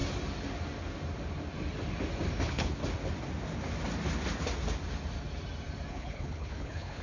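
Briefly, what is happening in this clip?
Freight train of autorack cars and boxcars rolling past close by: a loud, steady rumble of steel wheels on the rails, with repeated clacks at the rail joints and some high wheel squeal.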